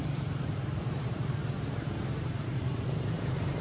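Steady low rumbling noise with a constant hiss over it, unbroken and even in level, with no distinct calls or knocks.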